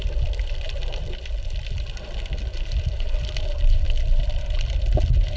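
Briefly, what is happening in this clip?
Underwater ambience picked up by a submerged camera: a steady low rumble of moving water.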